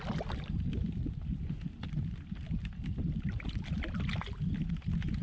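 Wind rumbling on the microphone and water lapping against a kayak's hull, with scattered light knocks and clicks.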